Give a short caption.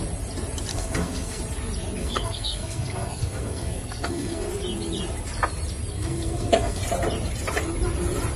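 A bird calling in the background.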